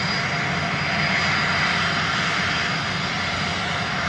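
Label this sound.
motor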